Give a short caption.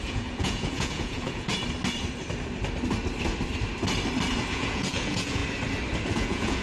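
PKP Intercity electric locomotive hauling passenger coaches past the platform.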